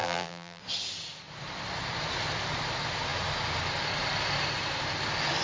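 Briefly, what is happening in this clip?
Heavy Detroit Diesel-powered trucks running as they pull away.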